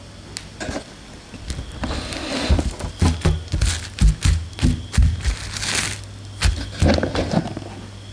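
Plastic cling film crinkling and crackling as it is pulled from its box, torn off and spread over dough balls on a wooden board, with a brief tearing hiss a little past the middle.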